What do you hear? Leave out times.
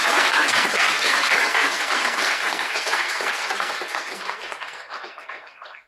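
Audience applauding.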